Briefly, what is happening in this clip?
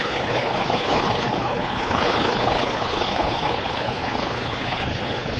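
Airbus EC135 helicopter's twin turbine engines and rotors running at take-off power as it hovers and departs: a steady turbine whine over the rotor noise, with the whir of its ducted Fenestron tail rotor.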